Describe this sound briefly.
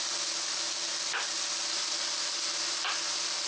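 Onion, tomato and jalapeño sizzling steadily in a stainless steel sauté pan.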